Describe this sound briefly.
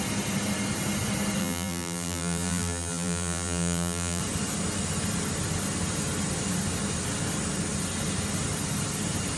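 Large crankshaft grinding machine running as it turns a big engine crankshaft: a steady mechanical hum with a hiss of noise over it.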